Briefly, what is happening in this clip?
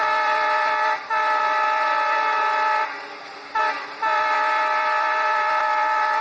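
Train horn sounding in several long blasts with short breaks.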